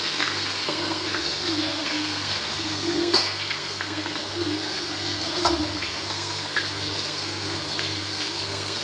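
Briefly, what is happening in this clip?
Boiled jackfruit pieces sizzling and bubbling as they deep-fry in hot oil in an iron kadhai.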